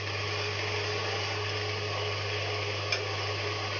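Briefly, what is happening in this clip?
Wood lathe running with a steady motor hum while a cutting tool scrapes and shaves along a spinning wooden spindle.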